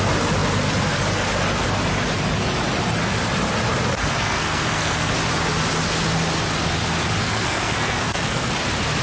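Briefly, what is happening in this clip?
Traffic driving through a flooded street.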